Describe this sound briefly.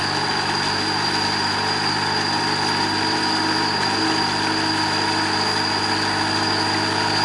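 Kubota L3408 tractor's diesel engine running steadily while it drags cage wheels and a levelling board through a flooded paddy, growing gradually louder as it comes closer.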